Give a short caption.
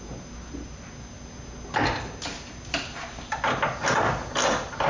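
Clicks and metallic clunks of hand tools working the bolts of the transmission-side engine mount.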